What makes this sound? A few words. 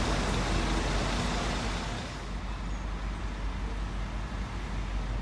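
diesel locomotive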